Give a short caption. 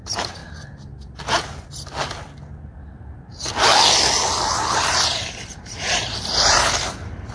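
Off-road RC car driven at full speed, its electric motor and gears whining in repeated swells as it passes back and forth over artificial turf.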